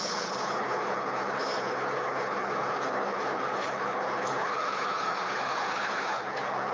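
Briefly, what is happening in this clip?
TOS SN63B metal lathe running steadily with its spindle and gearbox humming, while a carbide insert takes a light finishing cut on a turned wheel hub.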